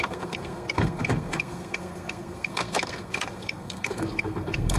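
Nissan Versa's engine being started: near the end its low running sound comes in and carries on. Throughout there is a regular run of sharp clicks and short high beeps.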